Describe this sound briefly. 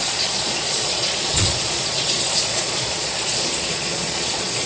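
Bath tap running into a filling bathtub: a steady rush of water.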